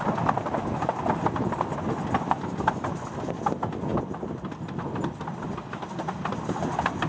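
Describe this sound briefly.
Miniature steam railway carriages running along the track: steady rumble with rapid clicking and rattling from the wheels on the rails.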